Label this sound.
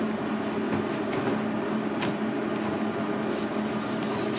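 machine hum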